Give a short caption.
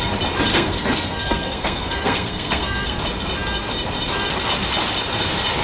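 Freight train of tank cars rolling past at a grade crossing: a steady rumble of steel wheels on rail, with clicks of wheels over rail joints.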